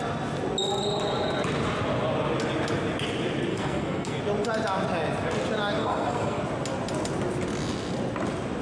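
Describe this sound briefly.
Indoor basketball game sounds in a gymnasium: a basketball bouncing on the court and players and bench voices talking and calling out throughout.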